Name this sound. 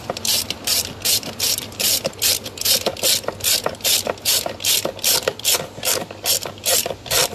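ratchet wrench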